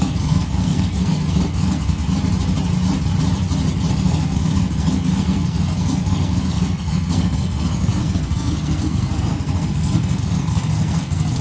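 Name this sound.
car engine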